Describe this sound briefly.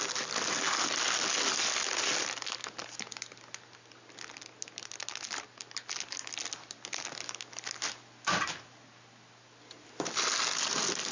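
Clear plastic packaging bags crinkling and rustling in irregular bursts as monitor accessories are handled and unwrapped from the box.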